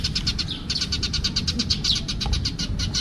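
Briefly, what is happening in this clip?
A tabby cat being stroked, with a low steady rumble close by and a dense, steady high-pitched chirping behind it.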